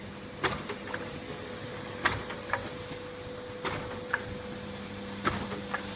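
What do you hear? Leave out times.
Foliant Vega 400A automatic laminator running.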